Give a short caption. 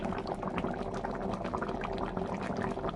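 Fish curry boiling in a pan, its thick gravy bubbling with a dense run of small irregular pops over a steady low hum.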